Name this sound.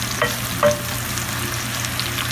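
frying food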